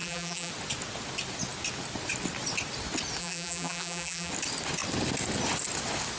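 A horse's hooves and a person's footsteps crunching on a sandy arena as the horse is led in hand, coming down from a trot to a walk: a faint, irregular string of light steps.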